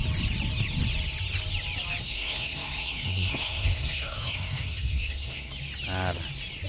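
A flock of young KUB kampung chickens calling in a steady chorus of many high cheeps and clucks, with one short, louder rattling call about five and a half seconds in.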